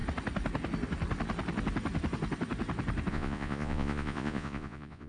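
Helicopter rotor chopping, a fast even beat of blade slaps over a deep rumble, easing off near the end.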